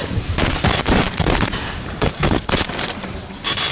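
Several people sitting down at a long table: chairs pulled out, scraped and bumped, with a run of loud irregular knocks and clatters against the table and its microphones.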